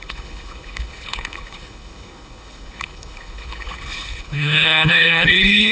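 Kayak paddling on a river: faint water sounds of the paddle under a low wind rumble on the helmet microphone. About four and a half seconds in, a man's voice holds a long drawn-out note that rises in pitch.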